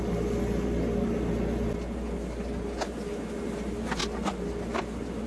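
Honeybees buzzing steadily around open hive frames, with a few sharp knocks from the frames and hive equipment being handled, the loudest two near the end.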